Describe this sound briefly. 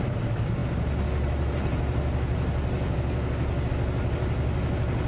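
Semi-truck's diesel engine heard from inside the cab while driving, a steady low drone with road noise.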